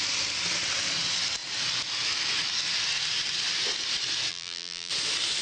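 Minitrix N-scale ICE model train running along the track: a steady rushing hiss from its small motor and wheels on the rails, with a couple of faint clicks about a second in.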